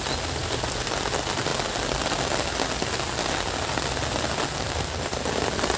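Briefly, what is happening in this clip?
Heavy rain falling steadily on leaves, grass and open water, a dense even hiss of countless drops.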